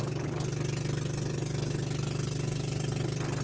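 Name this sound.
boat engine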